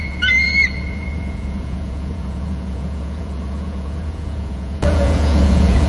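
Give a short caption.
Bald eagle calling.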